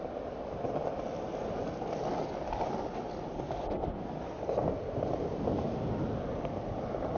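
Skateboard wheels rolling fast over a city sidewalk, a steady rough rumble with a brief knock about four seconds in.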